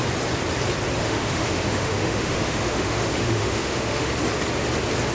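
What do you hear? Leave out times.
A steady hiss throughout.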